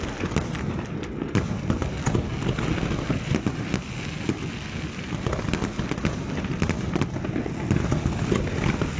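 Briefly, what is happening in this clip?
Fireworks display: a continuous barrage of aerial shells bursting, many sharp bangs and pops overlapping with no pause.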